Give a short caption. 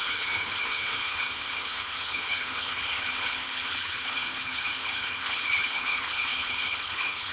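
A rotary power tool spinning a fine-grit sanding disc against floor tile: a steady motor whine with the hiss of the disc.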